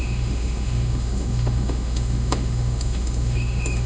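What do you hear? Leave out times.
Thin stream of tap water running steadily into a kitchen sink, faint, over a low hum.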